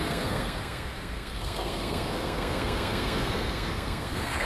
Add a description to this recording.
Waterfront Park, At the beach, Sound of the waves, Aircraft flying through